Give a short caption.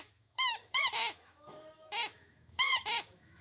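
Rubber squeaky toy squeezed by hand over and over.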